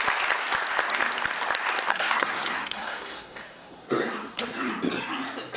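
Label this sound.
applause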